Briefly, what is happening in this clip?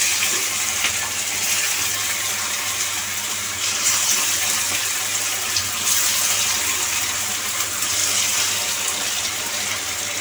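Hot oil in a wok sizzling as mashed elephant foot yam patties (ol bora) are shallow-fried, the sizzle swelling afresh each time another patty is dropped in, several times over.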